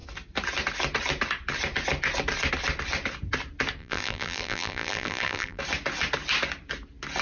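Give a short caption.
Tarot deck being shuffled by hand.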